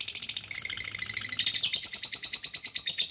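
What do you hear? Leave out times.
Fischer's lovebird giving a few short chirps.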